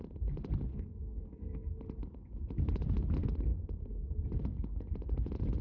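Cabin noise in the back seat of a 1977 Chevrolet Camaro under way: a steady low engine and road rumble with many sharp clicks and knocks throughout.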